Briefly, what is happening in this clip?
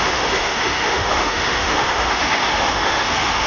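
Container wagons of a JR Freight train rolling past, with a steady rumble, wheels clacking over rail joints and a faint high squeal.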